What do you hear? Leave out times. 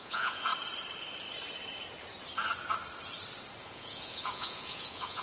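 Birds chirping and calling: quick high chirps, short downward-sweeping calls and a few held notes.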